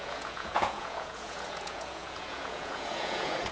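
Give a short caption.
Numatic Henry canister vacuum running as its floor tool works over a carpet strewn with pennies and crumbs, with a steady suction noise and many sharp clicks and rattles as debris and coins are picked up or knocked about.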